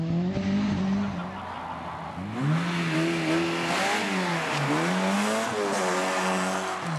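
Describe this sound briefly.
Rally cars' petrol engines, a Lada saloon among them, revved hard through corners, the pitch climbing and dropping again and again as the drivers lift off and shift gear. Tyres scrabble on loose dirt underneath.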